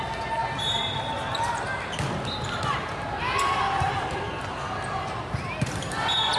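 Indoor volleyball rally in a large hall: sneakers squeaking on the court, a couple of sharp hits of the ball, and a background murmur of players and spectators.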